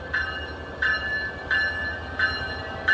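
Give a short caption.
Siemens Charger diesel locomotive of a MARC commuter train standing with its engine running, a steady low rumble.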